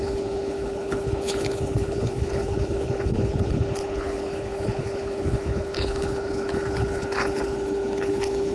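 A steady mechanical hum held at one pitch, with wind rumbling on the microphone and gusting about three and a half seconds in.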